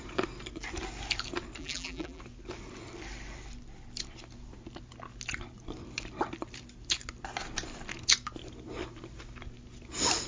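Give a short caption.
Chewing of a deep-fried, tempura-battered sushi roll: crisp crunching of the fried coating mixed with softer chewing, many small crunches throughout.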